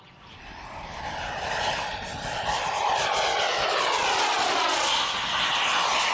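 Radio-controlled model jet flying in, its engine's rushing jet noise with a thin high whine growing steadily louder from about half a second in as it approaches.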